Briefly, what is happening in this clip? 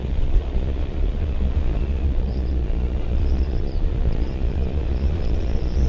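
Wind buffeting the microphone of a paraglider pilot's pole-mounted camera in flight: a steady low rumble.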